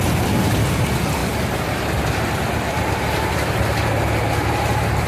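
Heavy rain pouring down and floodwater streaming through a street, a steady dense noise with a low steady hum underneath.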